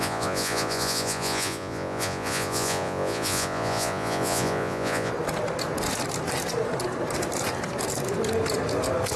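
Poker chips clicking as a player handles a stack at the table: sharp, irregular clicks a few times a second over a low room murmur.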